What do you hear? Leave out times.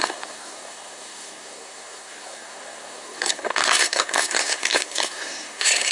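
A paper instruction sheet rustling and crinkling as it is handled, unfolded and folded, with sharp crackles.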